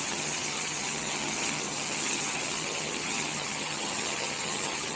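Fast river water rushing and churning through the Eisbach standing wave, a steady, unchanging noise.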